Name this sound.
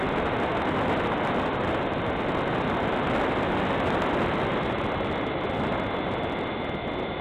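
model airplane motor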